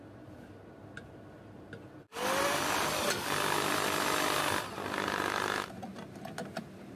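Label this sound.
sewing machine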